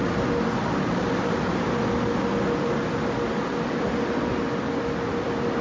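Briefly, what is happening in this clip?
Car wash tunnel dryer blowers running.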